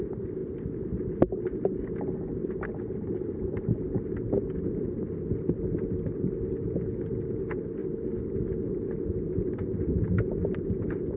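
Underwater ambience heard through a diving camera: a steady muffled low rush of water with scattered sharp clicks and crackles, one louder click about a second in.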